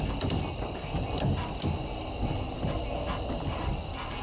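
Scattered sharp clicks and knocks of a tie-down strap's metal hook and buckle being handled and tightened against a pickup truck bed, a cluster near the start and single clicks later. A faint, steady chirping of night insects runs behind.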